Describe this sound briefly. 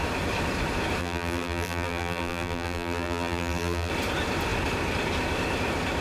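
KiHa 58-series diesel railcars idling at a standstill: a steady diesel rumble and hum, with a couple of faint clicks.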